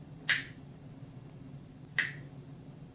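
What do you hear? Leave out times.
Three sharp metallic clicks from a steel surgical clamp working in the toenail groove.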